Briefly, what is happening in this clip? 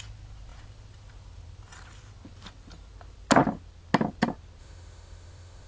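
Meat cleaver chopping through a raw duck carcass on a thick wooden chopping block.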